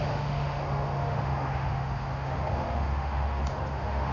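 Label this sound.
engine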